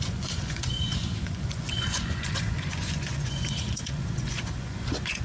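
Handling noise: scattered faint clicks and rustles of hands working a plastic wiring connector and its harness, over a low steady rumble, with a sharp double click a little past the middle.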